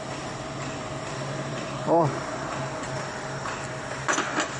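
Steady low machine hum in a lathe workshop, with one short sharp click a little past halfway.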